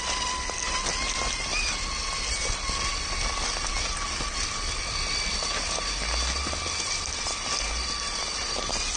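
Radio-controlled scale crawler driving over rough ground: a steady electric-motor whine with many scattered clicks and crunches from the tyres and chassis.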